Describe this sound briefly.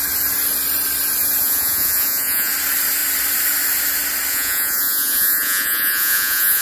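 Small pressure washer running, its pump humming steadily while the water jet hisses against a car's side panels.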